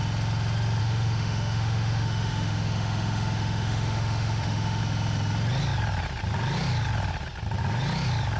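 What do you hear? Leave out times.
The air-cooled V-twin of a 2008 Yamaha V-Star 1100 Classic idles steadily.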